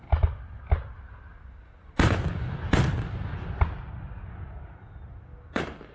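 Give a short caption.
Fireworks going off: a run of sharp bangs and cracks.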